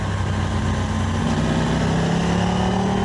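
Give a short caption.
KTM 890 Duke R's parallel-twin engine running under way on a motorcycle ride, its note slowly falling and rising a couple of times as the throttle changes, over steady wind rush.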